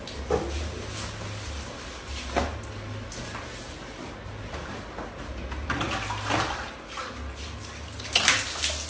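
Water poured over a person's head and body, splashing in a few rushing bursts, loudest about eight seconds in. A low steady hum runs underneath.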